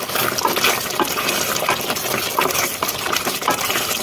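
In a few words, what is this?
simmering curry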